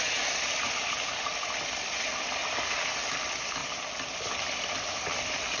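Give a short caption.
Whitefish pieces dredged in flour sizzling in hot oil in a deep stainless steel pot.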